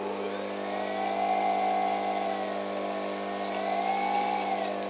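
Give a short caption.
Electric motor and propeller of a Multiplex Mentor RC model plane taxiing, its whine rising and falling in pitch again and again as the throttle is opened and eased off.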